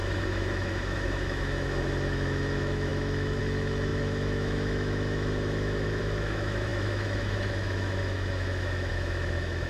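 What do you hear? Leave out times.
BMW R1200R LC's liquid-cooled boxer twin running under way, its pitch rising and falling with throttle and gear changes.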